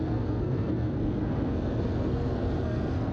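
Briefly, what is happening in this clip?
Dirt-track race car's engine running loud and steady, heard from inside the cockpit.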